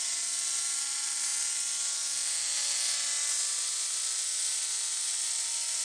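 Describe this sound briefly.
Rotary-spark-gap Tesla coil firing continuously, sparks arcing between and off its two spaced toroids with a loud, harsh buzz. The pitch of the buzz drifts slowly up and down.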